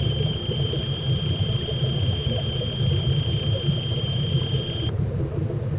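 Steady low underwater rumble picked up by a camera in its waterproof housing, with a thin steady high tone that cuts off suddenly about four and a half seconds in.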